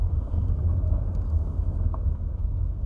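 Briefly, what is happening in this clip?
A car driving on a dirt and gravel road, heard from inside the cabin: a steady low rumble of engine and tyres.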